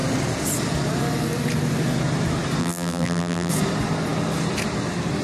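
A steady low hum, like distant traffic or running machinery, with light footsteps on paving about once a second.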